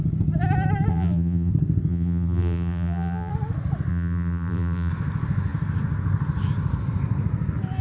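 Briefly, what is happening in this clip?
A motor vehicle's engine running with a deep steady hum that gradually fades away.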